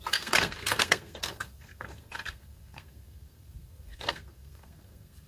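Handling noise from a plastic model locomotive being turned over in the hands: a quick run of small clicks and rustles from about half a second to a second in, then a few scattered single taps.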